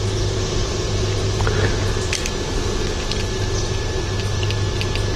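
Steady hum and hiss with a faint high whine, and a few light clicks and taps from handling a small hand-held meter.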